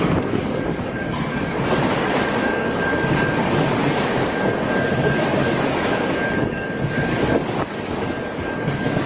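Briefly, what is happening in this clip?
Freight train of tank cars and covered hopper cars rolling past at close range, its wheels clattering on the rails, with a thin steady high-pitched whine running through.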